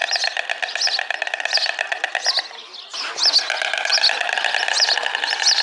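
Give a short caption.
White stork clattering its bill: a fast, dry rattle in two bouts with a short break between them.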